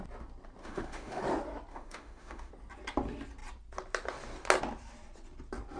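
Cardboard motherboard box being handled and its lid flipped open, with irregular taps, scrapes and the crinkle of plastic packaging inside; one sharper click about four and a half seconds in.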